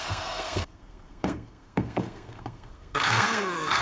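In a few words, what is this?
immersion blender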